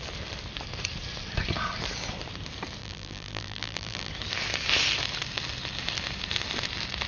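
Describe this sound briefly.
Camp cooking: a banana stuffed with chocolate sizzling and crackling in a hot hinged double pan, with sharp clicks and knocks of utensils now and then.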